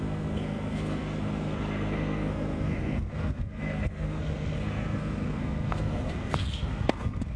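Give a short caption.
Steady low mechanical hum, with scattered sharp clicks and cracks on top.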